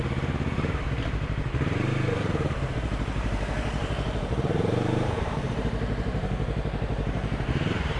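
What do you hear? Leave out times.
Yamaha MT-03's 321 cc parallel-twin engine on the move, its revs rising and falling again and again with throttle and gear changes.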